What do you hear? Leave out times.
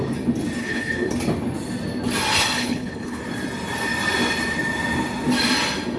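CR Rajdhani Express running at speed, heard from on board: steady rumble of the wheels on the rails with irregular clatter and brief squeals.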